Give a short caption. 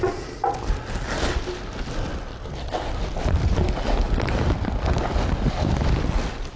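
Clear plastic wrapping around a new band saw crinkling and rustling as it is handled, with irregular crackles and a few dull knocks.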